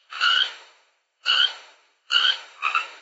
Sound effects > Animals
Small Frog Croaks
One small frog isolated from the bunch. Recorded with a shotgun mic in Ojai, CA, noise reduced with izotope RX.
animal, croak, croaking, field-recording, Frog, frogs, nature, night